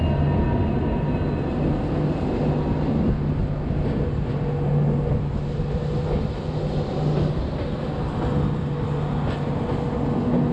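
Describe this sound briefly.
Passenger express train running, heard from aboard.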